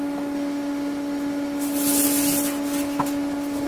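Steady electrical hum at a single low pitch with faint overtones, with a brief hissy rustle about two seconds in.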